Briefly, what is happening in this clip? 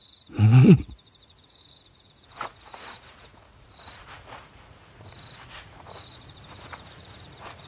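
Night-time insect chirping.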